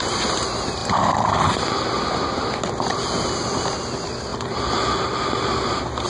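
Quarter horse mare snorting once, a short blowing rush about a second in, with faint hoof ticks on the soft arena dirt as she is ridden.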